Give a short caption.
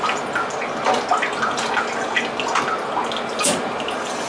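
Front cover of a Navien tankless water heater being pried off by hand. Scattered light clicks, taps and scrapes sound over a steady faint hiss.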